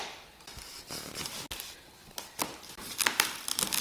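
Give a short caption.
A strapped cardboard shipping box being opened and unpacked: cardboard flaps and plastic wrap rustling and crinkling, with irregular clicks and knocks from handling.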